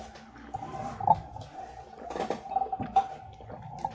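A person sipping and swallowing a drink from a lidded glass tumbler, with a few small knocks and clicks as the glass is handled. A steady faint tone runs underneath.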